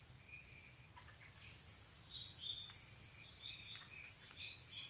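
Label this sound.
insects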